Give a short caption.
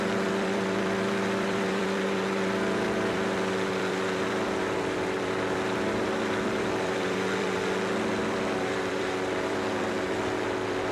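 Powered parachute's engine and propeller running steadily at flight power, a constant loud drone with only small shifts in pitch.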